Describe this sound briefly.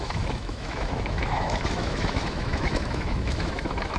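Downhill mountain bike ridden fast over rough ground, heard from a rider-mounted camera: wind rushing over the microphone with a constant clatter and knocking from the bike and tyres on the trail.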